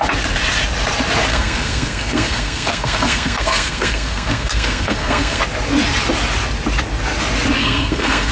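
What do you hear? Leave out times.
Irregular footsteps, scuffs and light knocks of a person moving through a narrow earthen tunnel.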